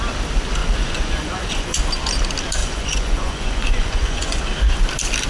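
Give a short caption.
Wind rumbling on a helmet camera's microphone.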